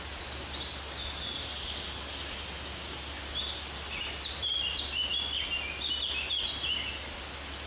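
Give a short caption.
Birds chirping.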